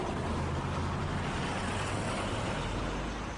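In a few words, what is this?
ambience and birds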